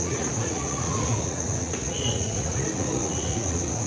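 Crickets trilling in a steady, unbroken high drone, with a faint low hum underneath.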